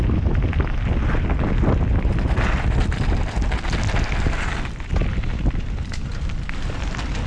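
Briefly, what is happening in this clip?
Wind rumbling on the microphone of a camera riding a mountain bike down a gravel trail. Under it are the crunch of the tyres and frequent small rattles and knocks as the bike rolls over bumps.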